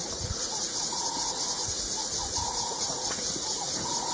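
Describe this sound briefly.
Steady, high-pitched chirring of insects in dry bush, unbroken throughout.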